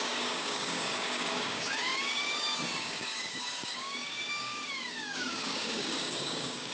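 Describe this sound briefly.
Handheld angle grinder working steel gate bars: the motor whines at a steady high pitch and is switched on and off several times, the pitch falling each time it spins down. In between come stretches of rough grinding noise from the disc against the steel.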